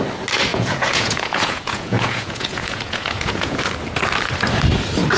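Handling noise: scattered soft knocks and rustles, with a few sharper clicks about half a second in.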